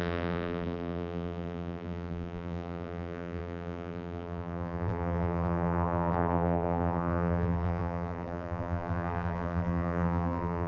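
Avro Vulcan jet bomber's four turbojet engines heard in flight, a heavy rumbling roar that loses its high edge as the aircraft banks away. The sound eases off for a few seconds, then swells again about four seconds in with a wavering, surging rumble.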